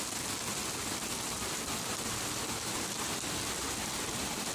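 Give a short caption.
Torrential rain falling steadily on grass and a paved path, an even hiss with faint drop ticks here and there.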